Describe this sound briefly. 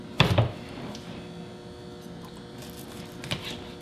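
Kitchen knife cutting through rolls of ground beef and knocking on a plastic cutting board, with the portions set down on it.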